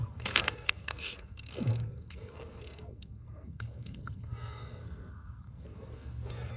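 Fishing reel clicking in irregular ratcheting runs while a heavy trout is being played on the line.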